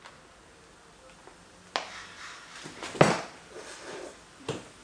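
Things being handled on a desk: a sharp click about two seconds in, a loud knock a little after three seconds, and smaller clinks near the end.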